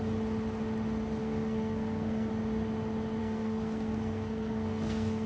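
Room tone: a steady low hum under a faint even hiss.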